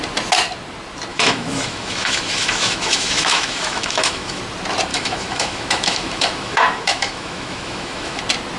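A popsicle-stick truss bridge being handled and set into a metal load-testing rig: irregular light clicks and taps of wood against wood and metal, with two louder knocks, about half a second in and about six and a half seconds in.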